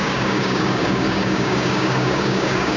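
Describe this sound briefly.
Eurocopter EC725 Caracal twin-turbine helicopter: continuous rotor and turbine sound heard from several clips joined together, the sound changing abruptly at each cut. A steady high whine runs through the first section.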